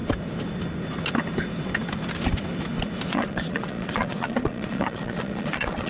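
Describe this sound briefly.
Scattered metallic clunks, clinks and knocks as a classic Mini's A-series engine and gearbox unit is lowered on a hoist chain and guided into the engine bay.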